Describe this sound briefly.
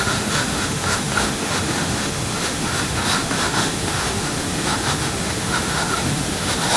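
Pencil scratching on paper in many short, quick strokes, faint, as a small eye is drawn and filled in.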